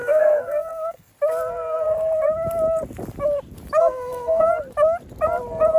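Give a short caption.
Two beagles baying on a scent trail: long drawn-out bawls, overlapping and breaking off now and then.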